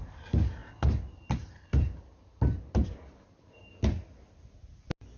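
A run of about eight dull knocks, roughly two a second, stopping about four seconds in, followed by one sharp click and a faint low rumble. Faint short high chirps sound between the knocks.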